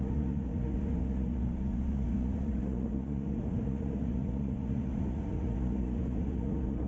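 A boat's engine running steadily at constant speed, a low hum with an unchanging pitch, over water and wind noise.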